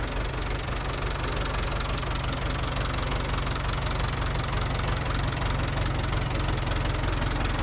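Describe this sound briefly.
Farm tractor's diesel engine running steadily, with a fast, even low pulse.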